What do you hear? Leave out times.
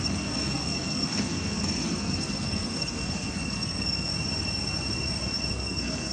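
Steady insect drone in the background, a shrill high-pitched whine holding one unchanging pitch, over a constant low rumble.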